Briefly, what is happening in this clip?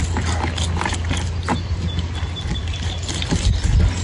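Fillet knife cutting down along a northern pike's backbone, giving faint, irregular ticking and crackling as the blade crosses the rib bones.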